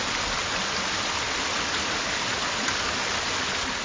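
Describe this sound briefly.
Steady rush of running water.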